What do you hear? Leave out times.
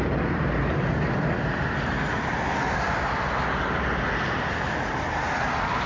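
Engine drone of a formation of single-engine piston propeller aircraft flying past, a steady noise.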